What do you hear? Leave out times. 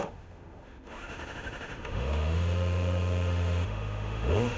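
Kawasaki Ninja ZX-25R SE's 250 cc liquid-cooled DOHC inline-four engine, heard from the rider's seat, accelerating hard through the gears.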